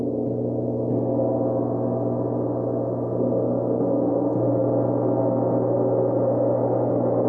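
Large rimless flat gong played with mallets: a dense, sustained, howling wash of many overlapping tones with no distinct strikes, swelling steadily louder.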